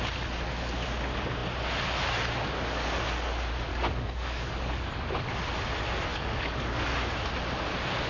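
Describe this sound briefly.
Boat engine droning steadily, with water rushing past the hull and wind buffeting the microphone.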